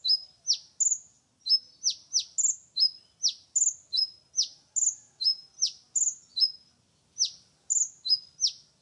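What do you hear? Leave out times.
Caged 'kolibri ninja' sunbird singing without pause.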